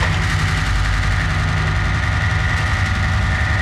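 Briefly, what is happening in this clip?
A loud, steady mechanical hum with a low throbbing drone and a thin high whine over it, engine-like and unchanging throughout.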